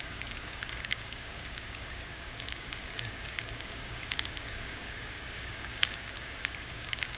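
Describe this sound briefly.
Blizzard wind buffeting the microphone in a steady low rumble, with scattered irregular ticks and patters of wind-driven snow striking the camera.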